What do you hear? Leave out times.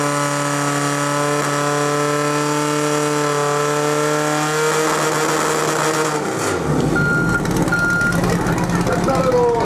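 Portable fire pump engine running at low revs.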